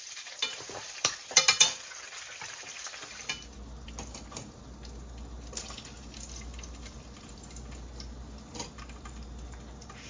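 Kitchen utensils clinking against dishes, with a quick cluster of sharp clinks about one and a half seconds in. A steady low hum sets in partway through, with occasional light clicks over it.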